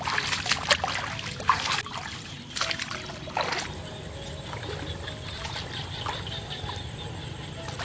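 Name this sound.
motorbike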